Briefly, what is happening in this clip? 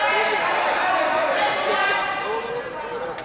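Basketball bouncing on a gym's hardwood floor amid players' and spectators' voices.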